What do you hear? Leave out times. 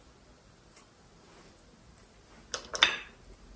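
Small plastic containers and bottle caps being handled.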